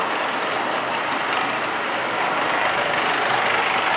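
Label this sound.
model train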